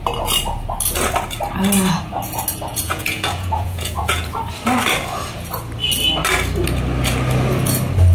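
Stainless-steel bowls and plates clinking and scraping against each other and the concrete floor as a meal of watered rice is eaten by hand, with many short sharp clinks.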